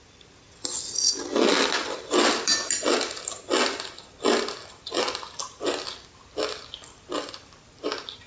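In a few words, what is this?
chewing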